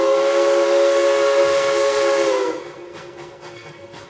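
Tweetsie Railroad No. 190's steam whistle sounding one long, steady chord of several tones over steam hiss. It cuts off sharply about two and a half seconds in, leaving the train's rapid, even beat of about four a second.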